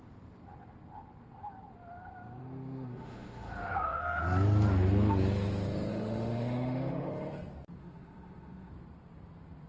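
Autocross car running the cone course: tires squealing through the turns, then the engine pulling hard, its pitch rising as it accelerates. It is loudest about four and a half seconds in and drops away suddenly about seven and a half seconds in.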